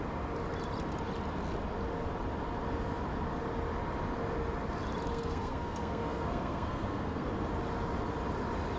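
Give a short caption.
A boat's motor running steadily.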